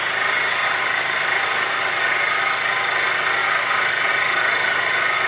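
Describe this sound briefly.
Milling machine running steadily while a half-inch four-flute carbide end mill side-mills a cast iron lathe cross slide: a continuous cutting sound over the spindle drive's steady hum.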